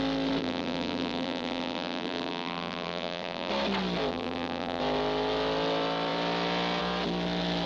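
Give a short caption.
Race car engines running and revving, their pitch rising and falling several times.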